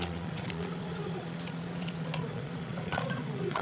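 Steady low hum with a few sharp clicks, the loudest just before the end.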